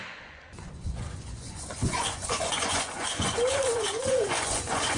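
A baby bouncing in an activity jumper: toy parts clicking and clattering, with one short wavering vocal squeal in two rising-and-falling arcs about three and a half seconds in.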